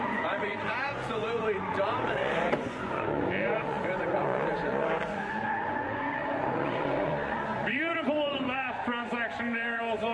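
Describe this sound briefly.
Drift cars in a tandem run, led by a Toyota Supra: engines revving up and down hard with tyres squealing and skidding as they slide sideways through the corners.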